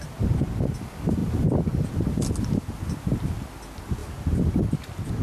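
Wind buffeting the camera's microphone in irregular gusts, a low rumbling that rises and falls.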